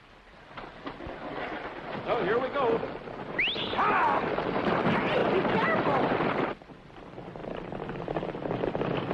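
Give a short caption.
A team of horses pulling a stagecoach at speed: a steady, loud rumble of hoofbeats and wheels.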